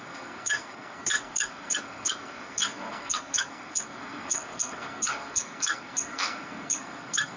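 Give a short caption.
Squirrel chattering.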